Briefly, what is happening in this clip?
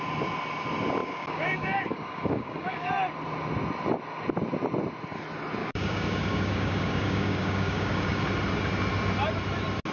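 Field sound of heavy military vehicles and equipment running steadily, with faint, indistinct voices. The sound changes abruptly several times, where shots are cut together.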